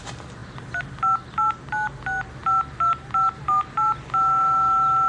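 Touch-tone (DTMF) keypad beeps from a phone: about ten quick two-tone keypresses keying in an account code, then one two-tone beep held for about a second.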